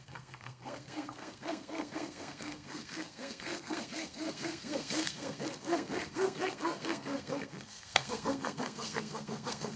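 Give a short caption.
Ribbed metal paddle roller rolled back and forth over wet resin-soaked fibreglass.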